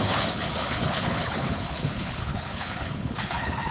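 Demolition crane's engine running under load as it swings the wrecking ball, a steady low rumble under a broad hiss that fades about three seconds in, when a steady high whine comes in.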